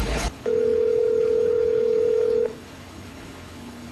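Telephone ringback tone heard through a phone's speaker: one steady ring about two seconds long, starting about half a second in, then a quiet gap. It is the call ringing at the other end, not yet answered.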